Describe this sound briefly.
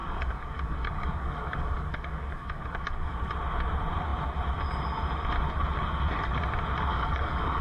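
Wind rumble on a helmet-mounted camera's microphone and road noise from a bicycle rolling along a city street, with scattered light clicks and rattles.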